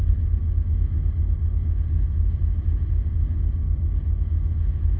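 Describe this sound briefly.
Ship's engine and machinery running, heard on the bridge as a steady low rumble with a faint hum of several steady higher tones.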